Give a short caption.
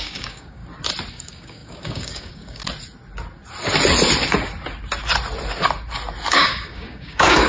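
Hands squishing bead-filled crunchy slime (floam), giving an irregular crackle of small clicks and pops with a few louder crunchy bursts. Later a plastic tub of yellow jelly slime is handled and the slime is pulled out of it.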